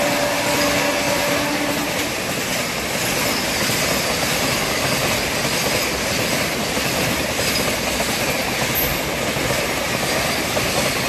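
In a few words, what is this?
freight train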